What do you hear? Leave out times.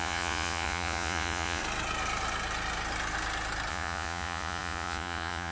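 Massey Ferguson 241 DI tractor's three-cylinder diesel engine running.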